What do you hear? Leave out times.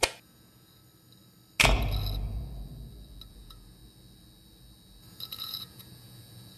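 A few sharp clicks or hits.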